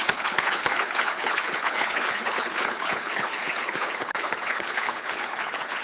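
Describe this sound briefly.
Audience applauding, with the speaker at the podium clapping along.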